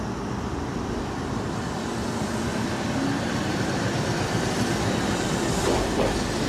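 Hankai Tramway Mo501-type tram, an old car with nose-suspended traction motors and resistance control, running past close by, its motor and gear noise growing slowly louder as it gathers speed. Its wheels knock twice over a rail joint near the end.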